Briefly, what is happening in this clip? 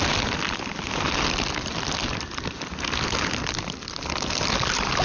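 Irregular splashing and rustling noise as a small carp is pulled on a hand line up through a hole in the ice.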